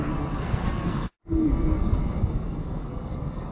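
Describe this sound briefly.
Wind buffeting an action camera's microphone, a low uneven rumble.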